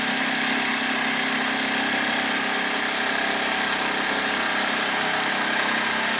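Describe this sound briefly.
Electric jigsaw running steadily with a whine as it cuts through plywood.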